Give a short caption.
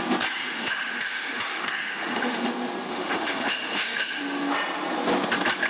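A hand block knocked again and again against the edge of a tall stack of paper sheets to jog the sheets flush, in quick, irregular taps. A steady machine hum runs underneath.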